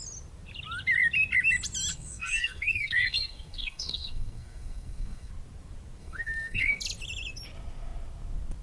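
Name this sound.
bird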